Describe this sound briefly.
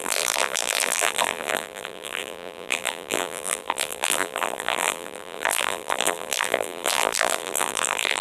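Silver foil packaging bag crinkling and crackling as it is handled and opened.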